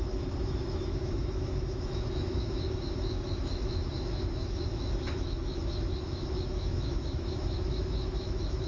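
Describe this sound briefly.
Crickets chirping.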